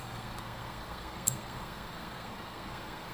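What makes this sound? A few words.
computer keyboard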